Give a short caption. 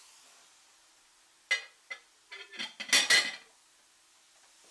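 Raw ground beef sizzling faintly in a hot stainless steel sauté pan, while a spatula stirring it knocks and scrapes against the pan.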